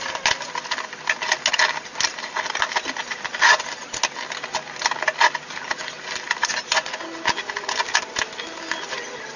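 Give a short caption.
Steel bicycle chain links clinking and rattling in irregular light clicks as the chain is folded over and bound with wire.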